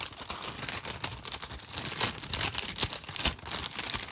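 Crinkling of a foil-lined plastic snack packet as a hand rummages through the puffed corn snacks inside it: a steady run of small crackles and rustles.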